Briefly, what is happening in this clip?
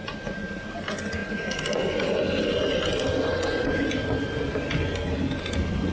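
Märklin HO scale model trains running.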